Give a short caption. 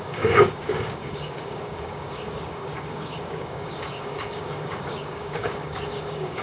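A faint steady buzz, with scattered sharp clicks and short scraping cuts, as of a chip-carving knife working wood.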